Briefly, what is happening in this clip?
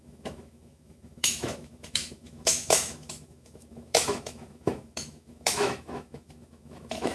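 Ratchet strap being cranked tight around bent kerfed birch plywood, its ratchet giving short clicking clatters in irregular bursts, some of them loud.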